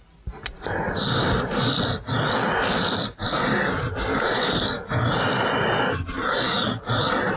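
Blade edge of a Spyderco Shaman in Cruwear steel stroked freehand along a wet sharpening stone. A run of raspy scraping strokes starts about half a second in and goes about one a second, with short breaks between them.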